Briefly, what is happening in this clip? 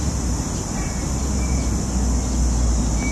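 Outdoor ambience dominated by a steady low rumble of wind on the microphone.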